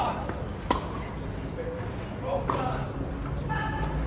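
Tennis racket striking the ball on a clay court: a sharp hit about a second in and another just under three seconds in, with short bursts of voice around them.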